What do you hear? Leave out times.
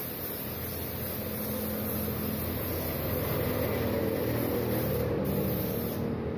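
Compressed-air paint spray gun hissing as it sprays paint onto a motorcycle wheel rim.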